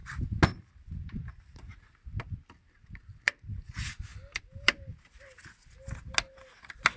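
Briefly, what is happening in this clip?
Spring clips on a Suzuki Jimny's plastic air filter housing being worked open by hand: a series of sharp clicks, snaps and knocks on the plastic box.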